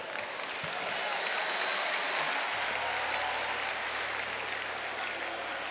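A large congregation applauding steadily, swelling during the first second. A low steady hum joins about halfway through.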